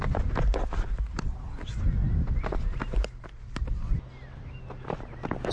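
Low rumble of movement on a body-worn action camera's microphone that drops away about three and a half seconds in, with scattered sharp clicks and knocks throughout.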